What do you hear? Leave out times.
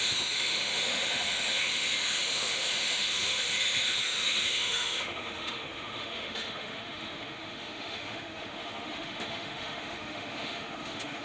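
Homemade log sawmill running with its engine pulsing steadily under the hissing whine of the saw blade cutting through a log.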